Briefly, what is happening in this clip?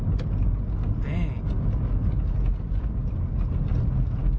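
Car interior driving noise: steady engine and road rumble.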